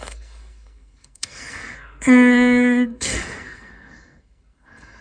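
A woman's voice holds one drawn-out "and…" on a steady pitch, then lets out a short breathy sigh. A single sharp click comes about one and a half seconds in.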